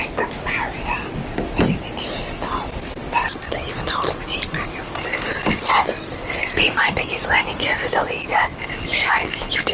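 People whispering and talking in low voices, in short broken snatches.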